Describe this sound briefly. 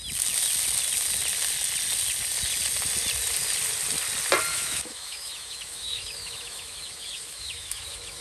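Food sizzling as it fries in hot oil, coming and going in louder stretches with abrupt changes between them.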